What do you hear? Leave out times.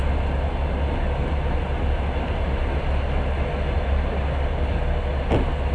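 Passenger train running at speed, a steady low rumble heard from on board.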